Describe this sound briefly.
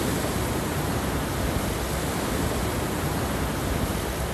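Sea surf breaking against boulders on a rocky pebble shore: a steady, even wash of wave noise, with some wind rumbling on the microphone.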